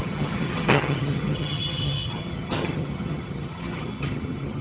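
Skin, feathers still on it, being torn by hand off a freshly slaughtered chicken carcass, with two sharp tearing sounds about a second in and near three seconds. A steady low rumble runs underneath.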